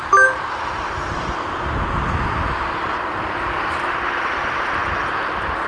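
A single short, bright ding about half a second in, over a steady outdoor hiss.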